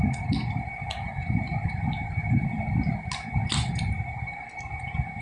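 Scissors cutting the clear plastic shrink-wrap on a sealed pack of banknotes, with the wrap being handled: a string of sharp snips and crackles over low rubbing and bumping. A steady high hum runs underneath.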